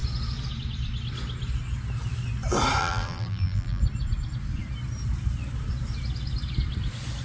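Outdoor ambience: a steady low rumble of wind on the microphone, with faint, quickly repeated high chirps now and then and a short exhaled breath about two and a half seconds in.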